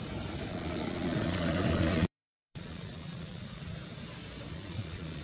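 Steady outdoor forest background: a low rumble with a thin, steady high-pitched insect drone over it. The sound drops out completely for about half a second, roughly two seconds in.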